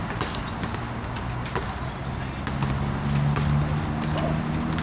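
A basketball bouncing on an outdoor hard court: four sharp, separate hits about a second apart. A low steady hum comes in about three seconds in.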